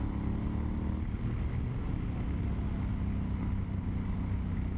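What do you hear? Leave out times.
Honda Varadero XL1000's 996 cc V-twin engine on the move.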